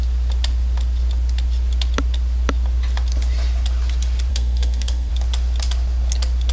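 Pen stylus tapping on a tablet screen during handwriting: an irregular run of light ticks, several a second, over a steady low hum.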